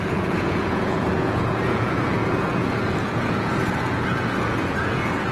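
Steady engine and road noise heard from inside the cabin of a car driving at speed.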